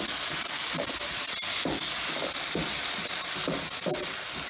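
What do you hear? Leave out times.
Vegetables and masala sizzling in a nonstick pan with freshly added tamarind water, the hiss slowly fading.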